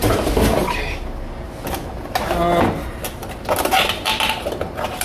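Cardboard packaging being handled: a small cardboard box is slid, tapped and its tabbed flap worked open, in short irregular scrapes, clicks and rustles that come thicker near the end.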